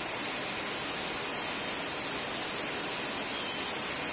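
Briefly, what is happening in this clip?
Steady hiss of a compressed-air blast clearing chips while a Deckel FP4A milling machine cuts 4140 steel with an 8 mm roughing end mill on an adaptive toolpath.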